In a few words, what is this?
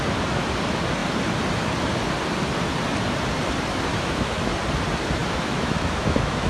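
ocean waves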